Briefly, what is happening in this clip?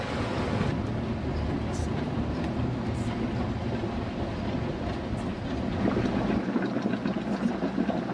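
Volcanic fumarole venting steam with a steady rushing hiss.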